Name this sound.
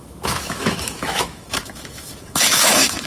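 sticker packet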